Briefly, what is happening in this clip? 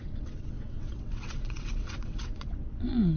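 Chewing a big mouthful of burger, with many small wet mouth clicks, over the steady low hum of the idling car.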